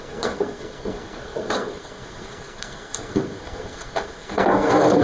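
Screwdriver working screws out of an electric oven's sheet-metal cabinet: scattered light clicks and taps against the metal, then a louder stretch of handling noise about four and a half seconds in.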